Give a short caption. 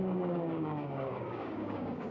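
Hawker Sea Fury's Bristol Centaurus 18-cylinder sleeve-valve radial engine and propeller running at high power in flight.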